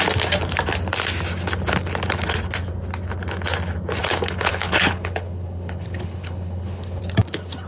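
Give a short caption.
Plastic snack-cake wrapper being torn open and crinkled.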